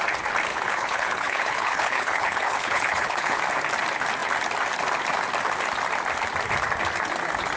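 A crowd applauding, steady clapping.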